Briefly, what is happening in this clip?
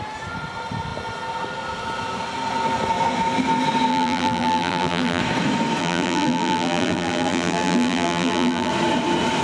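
Berlin S-Bahn electric train pulling away from the platform and running close past.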